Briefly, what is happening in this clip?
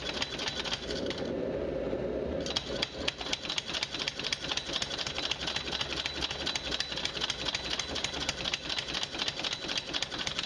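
Benchtop mechanical power hammer, belt-driven by an electric motor, pounding a red-hot metal bar in a rapid, steady run of blows.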